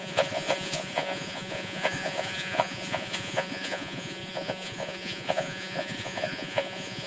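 Outdoor wetland ambience: irregular sharp clicks, several a second, with a few short whistled calls that rise and fall in pitch, over a faint steady hiss.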